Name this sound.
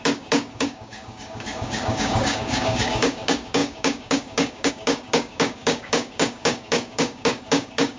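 power hammer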